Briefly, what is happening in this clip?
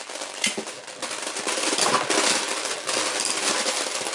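A few light clicks as Beyblade launchers are readied.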